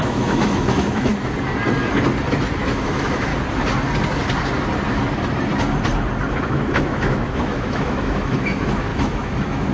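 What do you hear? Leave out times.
Liliputbahn narrow-gauge park train running steadily, heard from an open passenger car: wheels rolling on the rails with faint scattered clicks.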